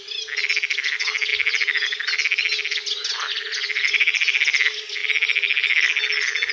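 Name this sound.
frog chorus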